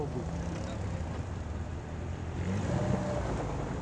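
An off-road 4x4's engine running steadily, its revs rising about two and a half seconds in.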